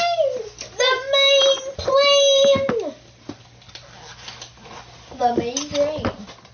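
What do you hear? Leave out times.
A girl's voice vocalizing without clear words, in sliding and long held tones like singing or humming.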